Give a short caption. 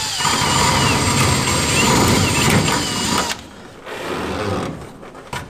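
Cordless drill boring through a carbon-fibre panel.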